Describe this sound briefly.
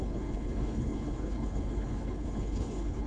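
Steady low outdoor rumble and hiss with no distinct events.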